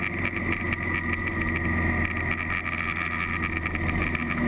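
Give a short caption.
Honda CRF1000L Africa Twin's parallel-twin engine running while under way, its pitch rising and falling several times with throttle and gear changes, over steady wind noise.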